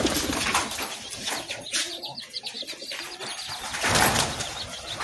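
Pigeons cooing, with wings flapping as pigeons take off, loudest about four seconds in.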